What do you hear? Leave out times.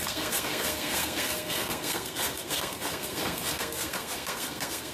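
Mechanical power hammer striking a glowing hot iron piece held in tongs on its anvil: rapid, evenly repeated blows that carry on without a break, over a steady machine hum.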